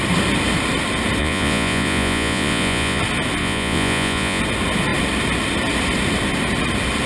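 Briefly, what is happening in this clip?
Sludge-removal machinery running steadily, a continuous even mechanical noise with a low rumble and no distinct beats or tones.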